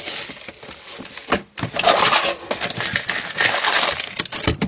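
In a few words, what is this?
plastic wrap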